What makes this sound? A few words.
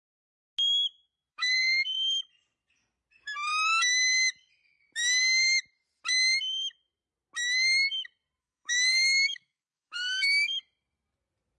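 swan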